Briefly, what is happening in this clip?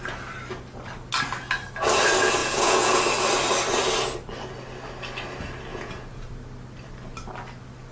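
Instant ramen noodles being slurped.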